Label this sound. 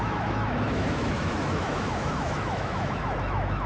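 siren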